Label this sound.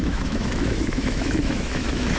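wind noise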